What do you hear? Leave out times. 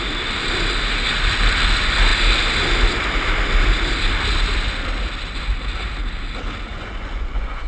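Skis sliding and carving over packed snow.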